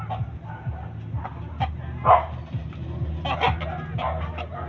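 Two shamo gamecocks fighting: short scuffling and flapping sounds with clucking rooster calls, the loudest burst about two seconds in.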